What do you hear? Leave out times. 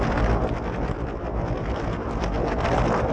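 Polaris RZR 900 side-by-side's twin-cylinder engine running steadily while driving over sand, with wind rushing on the microphone.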